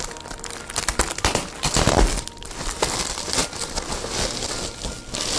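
Plastic courier mailer bag crinkling and tearing as it is cut open with a small knife and handled, with irregular crackles and a loudest rustling burst about one and a half seconds in.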